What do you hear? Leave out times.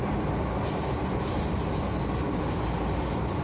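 Running noise of an MTR Island Line M-Train (Metro-Cammell EMU) heard from inside the passenger car: a steady, loud rumble of wheels on rail, with a few faint clicks from the track.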